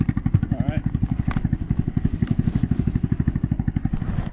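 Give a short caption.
GY6 150cc four-stroke single in a Honda Ruckus scooter, through a straight-pipe exhaust, idling with a fast pulsing beat and a couple of sharp clicks.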